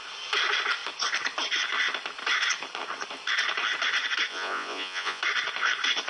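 A cassette tape of a junior-high-age beginner's beatboxing played back through the small built-in speaker of an ELPA CTR-300 handheld cassette recorder: a quick rhythmic run of "bun bun" beats, thin and of poor sound quality, starting under half a second in.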